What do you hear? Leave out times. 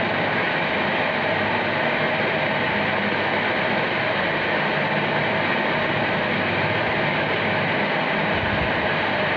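A steady hiss with no rhythm or change.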